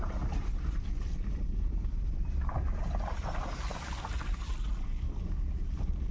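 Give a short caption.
Wind buffeting the microphone: a steady low rumble.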